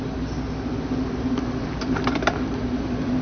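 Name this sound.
engine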